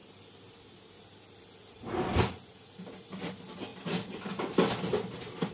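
Steady hiss of food cooking on the stove, then from about two seconds in, a run of irregular clatters and knocks of kitchen utensils being handled, two of them louder than the rest.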